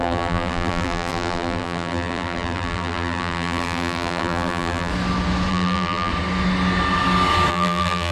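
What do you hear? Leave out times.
Military convoy vehicles passing close by on a road.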